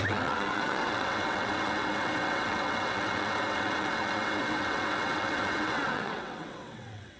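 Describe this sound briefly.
Hoover Turbomaster upright vacuum cleaner switched on.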